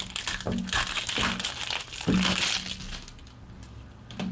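Foil trading-card pack being torn open and crinkled by hand: a run of crackling and crinkling for about the first three seconds, then quieter.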